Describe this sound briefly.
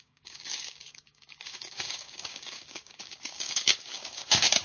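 Thin plastic bag crinkling as it is handled, in bursts.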